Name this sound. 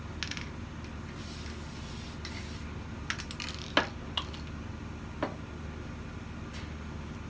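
aerosol spray can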